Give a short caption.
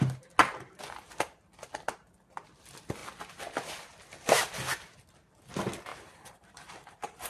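Rustling and crinkling of the white wrapping on a rolled diamond-painting canvas as it is handled and laid on the table, in irregular bursts with a few light knocks.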